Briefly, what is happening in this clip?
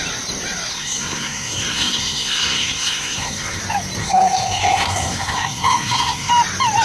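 Forest ambience of birds calling.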